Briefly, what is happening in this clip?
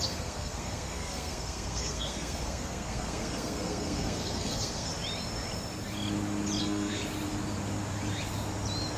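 Japanese wagtail giving short, sharp calls now and then over the steady rush of stream water, with a thin, steady insect buzz.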